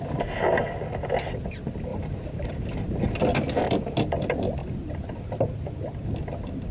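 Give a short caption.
Knocks, bumps and scuffs of people moving about a small boat's deck while handling a large striped bass.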